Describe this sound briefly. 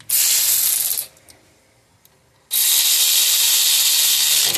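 Power ratchet running in three bursts.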